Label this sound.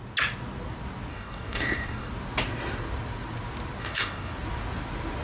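cat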